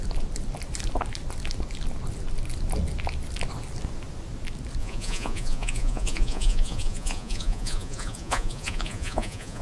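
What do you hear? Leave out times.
A Pomeranian biting and chewing a soft carob-coated dog cake made mostly of sweet potato and chicken.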